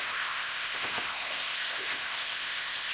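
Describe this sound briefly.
Sliced potatoes and vegetables sizzling steadily in an oiled frying pan as they are stir-fried, with light taps and scrapes of wooden chopsticks and a wooden spatula against the pan.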